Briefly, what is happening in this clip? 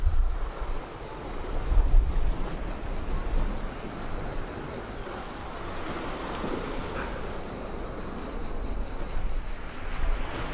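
Sea waves washing onto a rocky shore, with wind gusting on the microphone.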